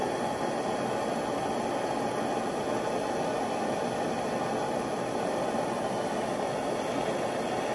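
Handheld butane torch flame burning with a steady rushing hiss as it heats the metal forge of a rosin press.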